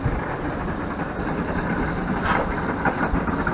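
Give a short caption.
Outdoor background noise.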